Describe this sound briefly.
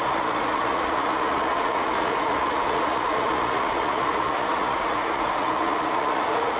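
Large metal lathe running, facing an aluminium block in a four-jaw chuck with a polycrystalline diamond insert: a steady machine hum with held tones and the cutting noise of the aluminium.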